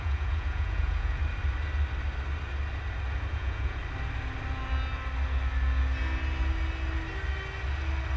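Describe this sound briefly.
Heavy rumble of a Scania truck driving at speed, heard through wind buffeting on a bonnet-mounted camera. Short horn tones sound now and then.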